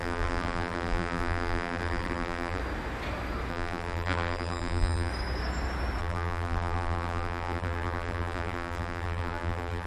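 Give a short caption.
Steady city street ambience: a continuous deep rumble of road traffic.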